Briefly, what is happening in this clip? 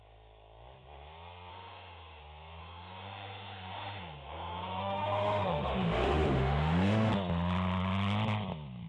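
Yamaha dirt bike engine revving up and down as it is ridden, loudest in three close passes.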